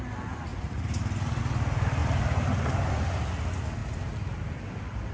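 A motor vehicle passing in street traffic: a low engine rumble with tyre noise that swells to its loudest about halfway through, then fades.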